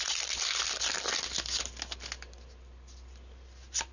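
Magic: The Gathering booster pack's foil wrapper crinkling and tearing as the pack is opened, for about two and a half seconds, then one sharp tap near the end.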